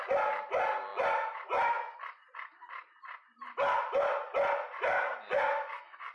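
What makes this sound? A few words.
dog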